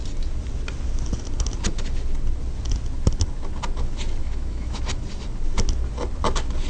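Small flat carving chisel paring the end grain of a wooden block: an irregular run of short scratchy clicks as the edge scrapes and bites across the fibres, the end grain tough to get through.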